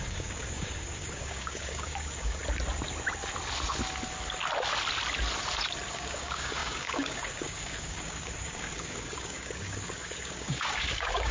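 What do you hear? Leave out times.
Water sloshing and splashing in a shallow muddy pool, with scattered splashes and drips.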